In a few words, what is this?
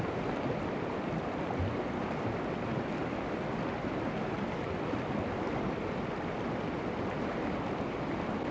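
stream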